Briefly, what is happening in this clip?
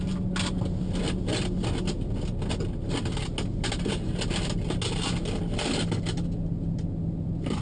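Interior of a parked car with the engine running.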